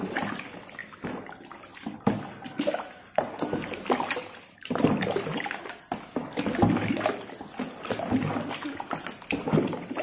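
Thick wet mash of rice bran, wheat bran and rice porridge being stirred in a large bucket with a scoop: irregular sloshing, with sharp knocks of the scoop against the bucket.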